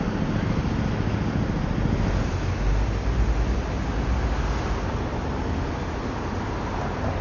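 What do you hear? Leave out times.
Busy city street ambience: steady traffic noise.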